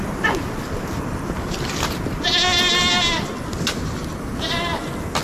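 Small livestock bleating: one long, wavering bleat about two and a half seconds in, then a shorter one near the end.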